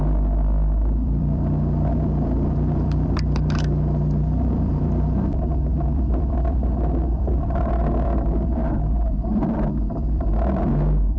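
Side-by-side UTV engine running loud and steady under load while driving through deep snow. A few sharp clicks about three and a half seconds in and scattered knocks and brushing later on, from branches and snow striking the machine.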